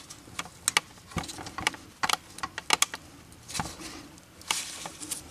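Irregular sharp clicks and metallic clinks of hand tools and parts being handled on a car's rear hub and brake assembly.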